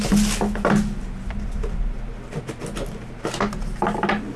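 Plastic shrink-wrap crinkling and tearing as it is pulled off a sealed trading-card box, with a few short handling knocks of the box near the end.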